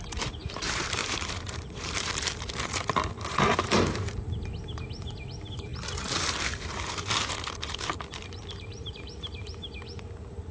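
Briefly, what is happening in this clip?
Clear plastic zip bags of LED strip lights and wiring crinkling and rustling in the hands, with a few sharp clicks. Small birds chirp faintly now and then in the background.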